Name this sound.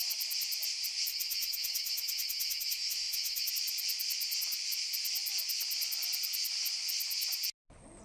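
cicada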